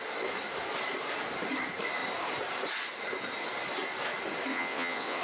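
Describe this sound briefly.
Climax CR25 robotic bottle case packer running: a continuous mechanical clatter of the conveyors and packing head, with frequent sharp clacks and a steady high whine.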